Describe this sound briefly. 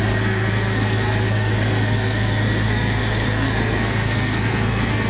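Engine running steadily at a constant speed, a strong unchanging low hum under even machine noise.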